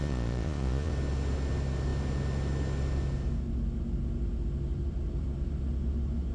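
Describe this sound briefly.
The four turboprop engines and propellers of a WP-3D Orion aircraft drone steadily as heard inside the cockpit, with a thin steady whine above the noise.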